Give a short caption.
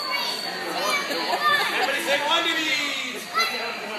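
Children's and adults' voices talking and calling out over one another in a large hall.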